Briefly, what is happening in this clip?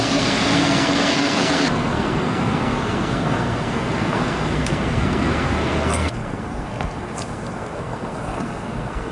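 Steady engine noise over outdoor background.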